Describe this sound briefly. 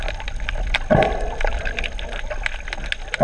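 Underwater gurgling and bubbling heard through a GoPro's waterproof housing, with scattered clicks and knocks throughout.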